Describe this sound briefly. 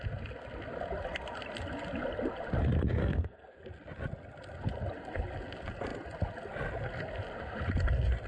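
River water heard through a submerged GoPro's housing: muffled churning and gurgling of the current with a heavy low rumble and scattered knocks.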